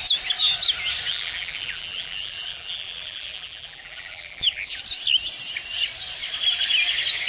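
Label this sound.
birds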